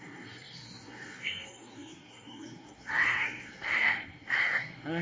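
A crow cawing four times in quick succession in the second half, harsh calls about half a second each. Faint high chirps of small birds come before.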